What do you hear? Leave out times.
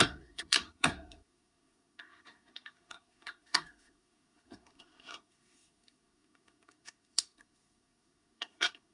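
Hammer blows on a wood chisel cutting a recess in a sapele handle.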